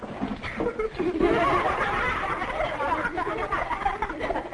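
A roomful of children laughing and giggling together, many voices at once, swelling about a second in.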